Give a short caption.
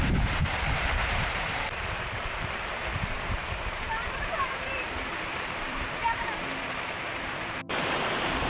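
Heavy rain pouring down steadily, a dense even hiss.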